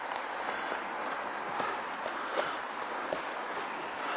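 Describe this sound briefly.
Footsteps on a dirt forest path, soft and irregular, with occasional sharper clicks and ticks.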